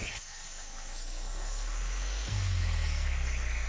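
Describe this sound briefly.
Birds chirping and calling in short trilled series over a background hiss.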